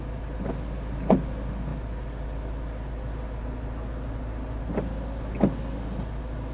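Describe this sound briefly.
Car windshield wipers on intermittent, heard from inside the cabin.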